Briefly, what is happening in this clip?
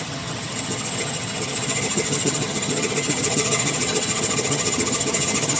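Coping saw cutting through the wooden handle end and wedge that stick out of the top of a steel hammer head, trimming them flush.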